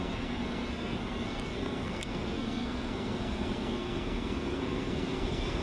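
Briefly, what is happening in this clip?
Car driving at road speed, with steady tyre and wind noise rumbling and wind buffeting the microphone.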